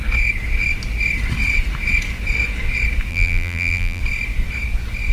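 Insect chirping in an even rhythm, about two short chirps a second, over a low rumble of wind on the microphone.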